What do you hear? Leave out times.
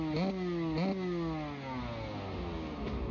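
Two-stroke engine of a TM SMR 125 FI supermoto fitted with a Pro Circuit Shorty R304 silencer.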